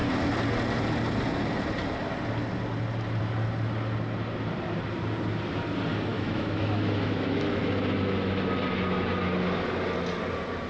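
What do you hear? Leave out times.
Steady low hum over a constant background rumble, with no distinct events.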